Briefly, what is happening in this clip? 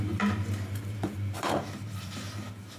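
Small metal and plastic parts (a metal shaft, timing pulleys, a motor and PVC end caps) being picked up and set down on a cutting mat.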